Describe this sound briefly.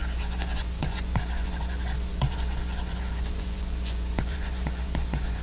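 Apple Pencil drawing on an iPad Pro's paper-texture screen protector: short, scratchy pencil-like strokes in bursts, with light taps of the plastic tip on the screen, over a steady low hum.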